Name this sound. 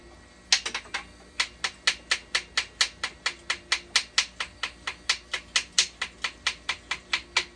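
clicking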